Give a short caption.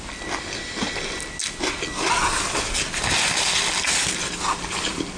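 Close-up chewing of a mouthful of beef mince and rice, with small wet mouth clicks.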